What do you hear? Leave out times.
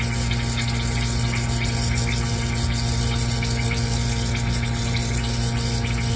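La Marzocco Linea Micra espresso machine's pump running with a steady hum as it pushes brew water through a Scace thermometer portafilter during a brew-temperature test.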